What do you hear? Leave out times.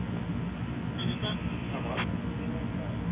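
Steady rumble and hiss of a narrow-band radio channel from the Soyuz capsule during ascent, with a few faint, clipped voice fragments in it.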